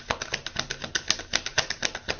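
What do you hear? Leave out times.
Tarot cards being shuffled by hand.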